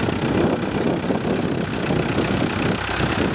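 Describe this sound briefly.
Ford Major tractor engine running steadily and evenly under load while pulling a plough.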